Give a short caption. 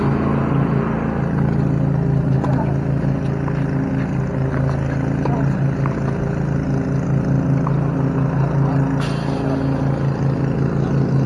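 Steady low motor hum with a fast flutter, like a small engine running.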